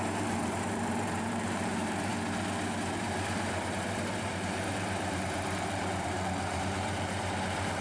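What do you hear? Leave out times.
Diesel engine of a Fortschritt E 281 C self-propelled forage harvester running steadily as the machine drives on the road, a constant low drone with no change in speed.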